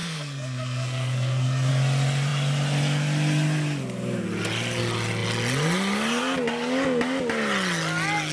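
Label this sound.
jeep engine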